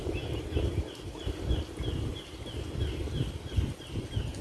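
Wind buffeting the microphone in uneven gusts. Over it, a high, short chirp repeats steadily about four times a second from a calling animal.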